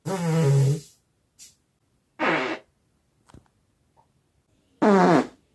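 Three farts with a buzzing pitch: one of nearly a second, a shorter one about two and a half seconds in, and the loudest, a brief one falling in pitch about five seconds in.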